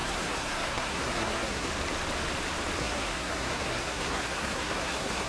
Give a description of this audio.
waterflow under the stony bridge